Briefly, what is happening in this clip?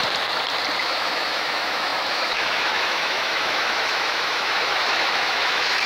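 Flowing river water rushing steadily past the bank.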